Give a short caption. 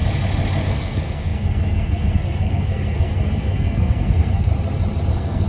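A car driving at a steady speed: a continuous low engine and road rumble.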